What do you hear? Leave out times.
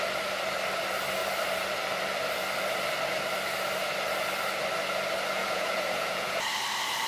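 Compressed-air paint spray guns hissing steadily over a constant hum with several steady tones, the sound changing abruptly a few times.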